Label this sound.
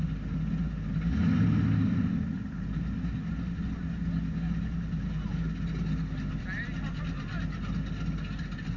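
car engine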